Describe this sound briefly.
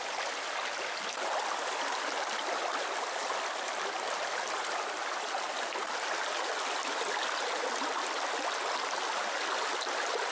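Shallow stream trickling over stones.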